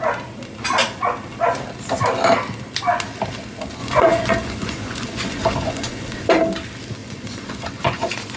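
Utensil knocking and scraping in a skillet as butter melts: a run of irregular clinks and knocks, several ringing briefly, the loudest about two-thirds of the way through.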